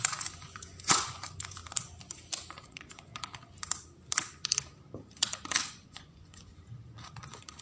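Protective plastic film being peeled off a new smartphone's back and screen: irregular crackles and crinkles of the thin plastic, the loudest a sharp crackle about a second in.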